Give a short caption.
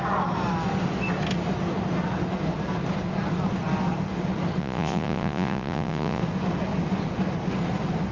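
A diesel train's engine running with a steady low hum while at a station platform, with people's voices faint in the background.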